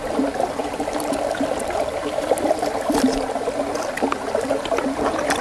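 Steady rush of a shallow river flowing over rocks, with a few faint clicks of roasted chicken being torn apart and chewed close to a lapel microphone.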